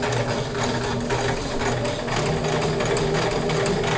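Kenmore 158.1941 all-metal sewing machine running at a slow, steady speed while sewing a wide zigzag stitch: an even motor hum with the regular tick of the needle strokes.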